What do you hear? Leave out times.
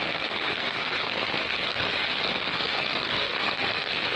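Heavy rain falling steadily, a dense even hiss of rain on the ground and foliage.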